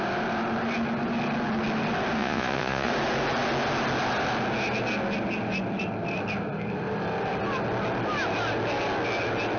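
A pack of dirt-track stock cars racing together, many engines running hard at once in a loud, steady, unbroken sound.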